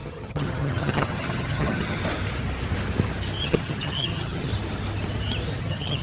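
Steady low wind rumble on the microphone, with a bird giving a few faint, short, high chirps in the second half.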